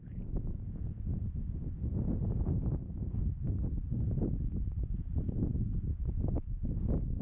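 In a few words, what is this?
wind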